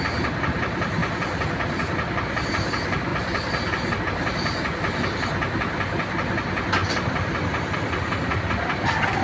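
Steady hiss of a suction-feed air spray gun spraying paint onto a truck body, over a steady machine running with a fast pulsing. Two sharp clicks come in the second half.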